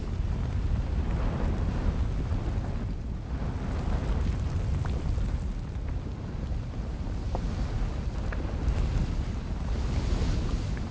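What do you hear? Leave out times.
Erupting volcanic vent, lava fountaining and spattering in its crater.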